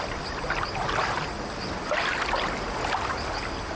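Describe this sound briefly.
Ocean surf: waves washing and splashing, a steady wash of water broken by frequent short splashes.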